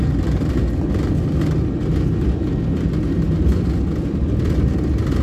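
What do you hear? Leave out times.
Airbus A321 jet engines at takeoff thrust heard from inside the passenger cabin, over the rumble of the wheels on the runway.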